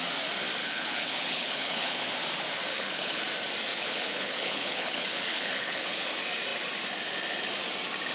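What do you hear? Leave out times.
A group of vintage two-stroke mopeds running together as they pull away one after another, a steady mass of rattling engine noise.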